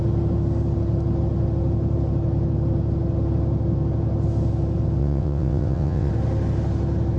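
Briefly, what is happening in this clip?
Steady engine drone and tyre noise inside a vehicle cab at highway speed, with a constant hum over a low rumble.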